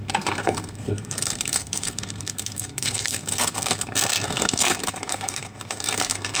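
Foil trading-card pack wrapper crinkling and being torn open by hand, a dense run of quick crackles.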